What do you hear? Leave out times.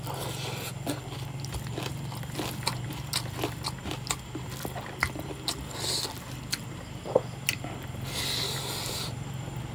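Close-miked chewing and lip-smacking of rice and pork curry eaten by hand.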